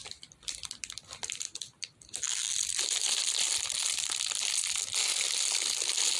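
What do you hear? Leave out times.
Packaging of a pack of squishy stress-ball fidget toys being opened.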